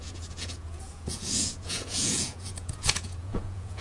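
Writing strokes scratching on a writing surface: several short scratches in the middle and a sharp click about three seconds in, over a steady low hum.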